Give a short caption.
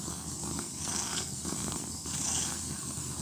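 Domestic cat purring steadily and continuously while being stroked, close to the microphone.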